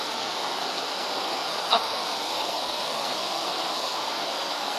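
Shallow stream water running steadily over stones and pebbles, with one short click about two seconds in.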